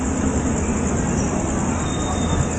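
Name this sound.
ambience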